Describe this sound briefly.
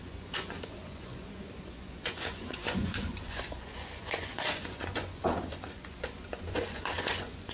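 Scissors snipping through a paper sewing pattern, an irregular run of short cuts with the paper rustling.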